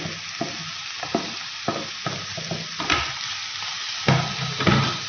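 Diced carrot, onion and sliced green beans sizzling in oil in a frying pan as a wooden spatula stirs them, with repeated knocks and scrapes of the spatula against the pan, loudest around the middle.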